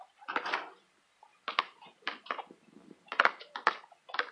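Basketball bouncing on an asphalt court: a scatter of short, sharp knocks at an irregular pace.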